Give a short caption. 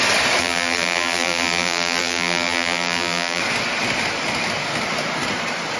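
O gauge model train running on tinplate track.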